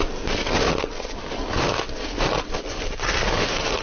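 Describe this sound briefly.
Close-up crunching of packed shaved ice being bitten and chewed, a dense, continuous crackle of many sharp cracks.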